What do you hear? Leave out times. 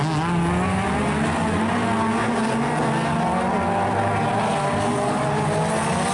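Engines of a pack of small Fol'Car racing cars running together on a rallycross circuit, several pitches rising and falling at once as the cars accelerate and change gear through the bends.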